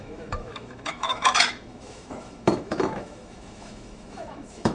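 Small toy dishes clinking and tapping as they are handled: a quick cluster of light clinks about a second in, then a few separate sharper knocks.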